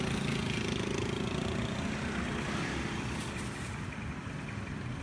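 A motorbike engine running close by, its steady low note fading after the first couple of seconds into general street traffic noise.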